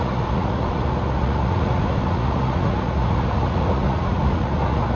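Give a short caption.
Jeep engine running steadily under load as it climbs a mountain road, a low drone that shifts a little in pitch, with tyre and road noise. Heard from a camera mounted on the hood.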